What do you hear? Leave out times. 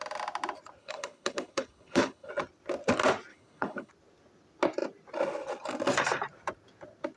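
Scissors scraping and snipping along the edges of a cardboard toy box with a clear plastic window, cutting its seals, with irregular clicks, scrapes and rustling as the packaging is handled.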